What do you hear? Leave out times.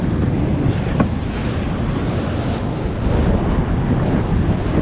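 Ocean swell surging and breaking on the rocks close by, with steady wind buffeting the microphone.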